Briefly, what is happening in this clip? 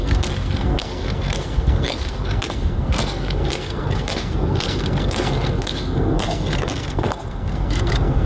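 A marching color guard's footsteps.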